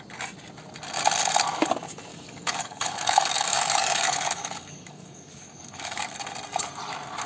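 Plastic toy army helicopter pushed along concrete, its wheels driving the gears that spin the rotor: three bursts of rattling, clicking plastic whirr as it is rolled back and forth.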